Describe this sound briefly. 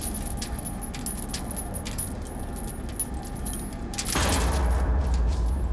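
Metallic clinking and rattling.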